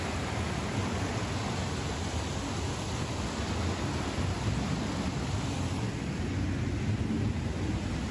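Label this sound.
waterfall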